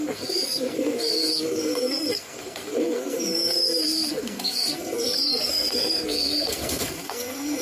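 Pigeons cooing in a low, wavering warble, with short high squeaks and thin falling whistles repeating over it. A few light taps come late on.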